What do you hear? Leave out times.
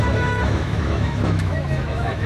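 A column of motorcycles riding past at close range, engines running and revving unevenly, with horns sounding several times.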